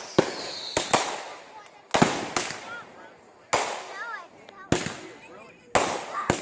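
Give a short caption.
Aerial fireworks bursting overhead.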